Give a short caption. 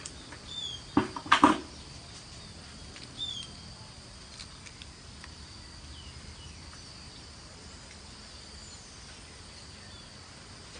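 Handling noises: clicks, knocks and rustling as a plastic bucket is moved about among dry undergrowth.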